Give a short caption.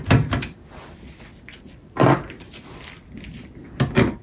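Phillips screwdriver backing out motherboard screws in a steel desktop PC chassis: irregular clicks, taps and short scrapes of the bit and screws against the metal.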